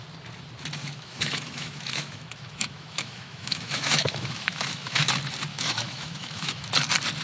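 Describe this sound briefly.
Close handling noise.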